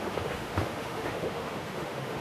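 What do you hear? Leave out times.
A stream of water flowing steadily.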